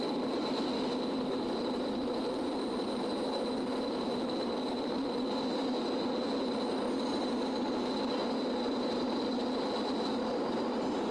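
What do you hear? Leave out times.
Lisbon Metro ML90 subway train heard from inside the car as it runs through the tunnel: a loud, steady rumble of wheels on rail.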